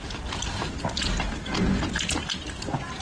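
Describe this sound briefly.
Close-miked slurping of soupy rice noodles.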